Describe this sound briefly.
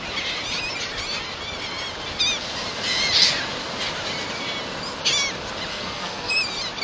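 A flock of gulls calling as they are fed: many short, overlapping squawks and cries, one after another throughout.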